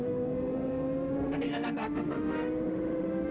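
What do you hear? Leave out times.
Kawasaki ZX-25R 250 cc inline-four engine heard from the rider's seat, running at a steady cruise, its note drifting gently up and down in pitch with small throttle changes.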